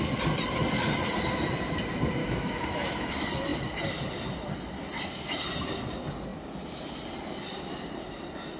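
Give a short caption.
London Midland Class 350 Desiro electric multiple unit running past over station pointwork: a steady whine with wheels clicking over rail joints and points.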